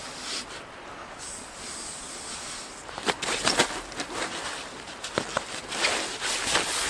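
Inflatable sleeping pads being handled and slid across the tent floor and the leaf-covered ground: nylon rubbing and rustling with dry leaves, broken by a few sharp crackles about halfway through.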